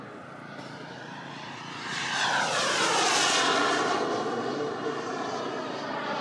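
Small turbine engine of a radio-controlled model jet whining as the jet flies past, getting louder and then dropping in pitch as it goes by about three seconds in, before running on steadily a little fainter.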